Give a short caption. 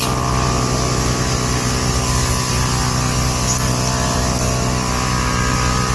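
A motor running steadily with an even, unchanging hum.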